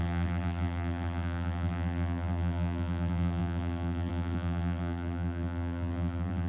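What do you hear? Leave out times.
Iseki SG15 ride-on mower's engine running just after starting.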